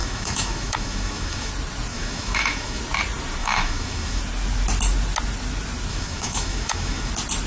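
Computer mouse button clicking: about ten separate sharp clicks, several in pairs about half a second apart, at a low level.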